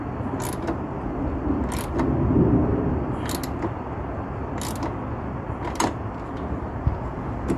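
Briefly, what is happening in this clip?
Ratchet wrench with a 12 mm socket working a bolt.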